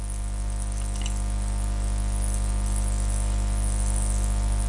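A steady low hum with many evenly spaced overtones, rising a little in level over the first second and then holding.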